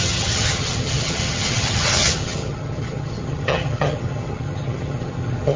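Plastic bag rustling as a ball of noodle dough is pulled out. Then a kitchen knife cuts through the dough and knocks on a plastic cutting board, twice about four seconds in and once more lightly near the end. A steady low hum runs underneath.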